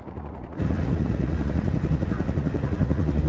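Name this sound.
helicopter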